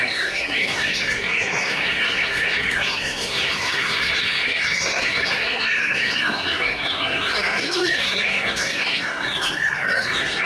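Several white-rumped shamas (murai batu) in contest cages singing at once: a dense, continuous chorus of overlapping quick whistled notes and glides.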